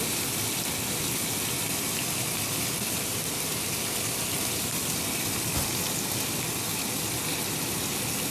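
Garlic cloves sizzling steadily in hot olive oil in a frying pan, with one light tap about five and a half seconds in.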